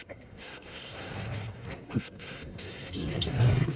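Aerosol spray-paint can spraying in short hissing bursts with brief breaks between them, painting the tyre lettering. A low rumble rises under it near the end.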